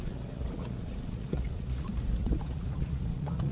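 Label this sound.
boat engine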